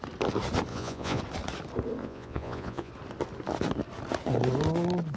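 Paper takeout bag crinkling and rubbing right against the phone's microphone in an irregular stream of crackles, with a short voice sound about four and a half seconds in.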